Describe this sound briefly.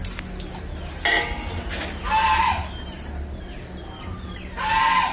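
Chickens calling in the yard.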